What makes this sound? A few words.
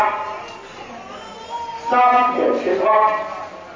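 voice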